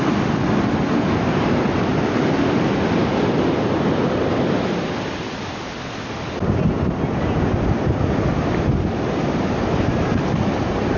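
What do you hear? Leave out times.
Ocean surf breaking on a sandy beach.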